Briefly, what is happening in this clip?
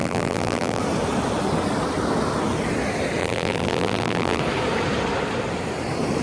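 Fast-flowing river rushing steadily over rocks and small rapids.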